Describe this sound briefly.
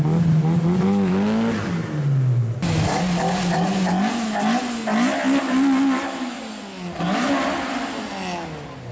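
Car engines revving up and down in repeated throttle blips.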